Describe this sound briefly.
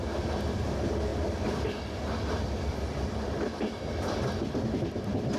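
Passenger coach of a moving train, heard from its rear end: a steady rumble of wheels on the rails, with repeated clicks as the wheels pass over rail joints.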